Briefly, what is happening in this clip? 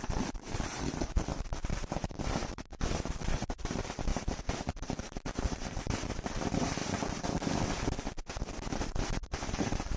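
A 5000-wala firecracker string, a chain of thousands of small crackers, going off in a loud, unbroken rapid rattle of bangs.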